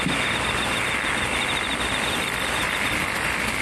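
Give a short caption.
Insects trilling in a steady outdoor chorus: rapid, evenly pulsed trills that start and stop over an even hiss.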